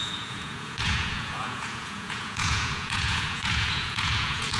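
Basketball being dribbled on a court: one bounce about a second in, then a steady run of bounces about twice a second.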